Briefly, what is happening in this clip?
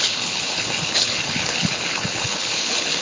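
Garden hose spraying a stream of water onto a lawn.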